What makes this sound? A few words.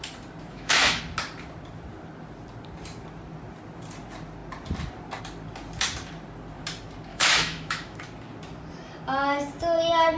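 toy blaster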